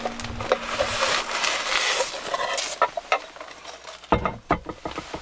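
Hands rummaging in a fabric storage bag: a dense rustling of the bag's cloth, followed by a run of sharp clicks and knocks as things inside are handled, cutting off abruptly near the end.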